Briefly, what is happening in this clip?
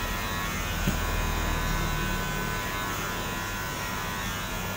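Small battery-powered vibrating pen tool with a thin wire tip buzzing steadily as it is worked around the eye.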